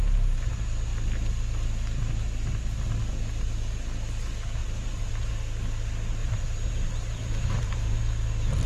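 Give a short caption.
Fiat Pulse car driving, its engine a steady low drone.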